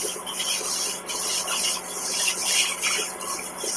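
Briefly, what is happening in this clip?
Disposable plastic-gloved hands rubbing hair dye into short natural hair.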